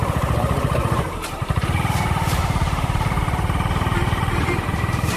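Motorcycle engine running under way at steady road speed; the engine sound drops away briefly a little under one and a half seconds in, then picks up again and runs on evenly.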